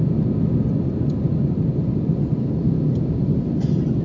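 Steady low rumble of a jet airliner's cabin during the climb after takeoff: the engines at climb power and the rush of air past the fuselage, heard from a window seat.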